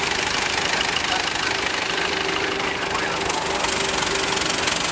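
Vintage David Brown tractor engines running steadily at low speed as the tractors drive slowly past.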